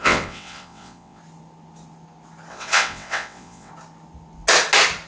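A few sharp clicks and knocks of hard plastic parts and connectors being handled in the battery area of a Traxxas X-Maxx RC truck chassis: one early, two close together around the middle, and a louder pair of clacks near the end.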